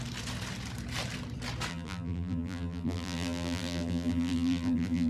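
Light clicks and rustles of cabinet door handles and their screws being handled, over a steady low hum.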